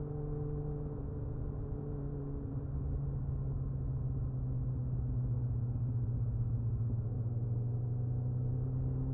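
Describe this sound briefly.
A vehicle engine running under way.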